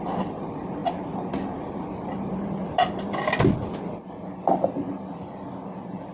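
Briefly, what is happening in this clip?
Light ticks and taps of whole dried spices and cashews falling into a steel mixer-grinder jar.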